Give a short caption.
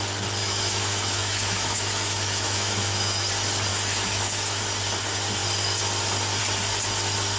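Automatic nail polish filling and capping machine running.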